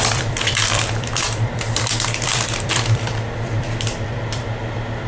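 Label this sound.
foil wrapper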